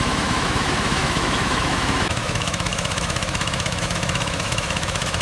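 A small engine running steadily with a fast, even pulse. Its note shifts about two seconds in.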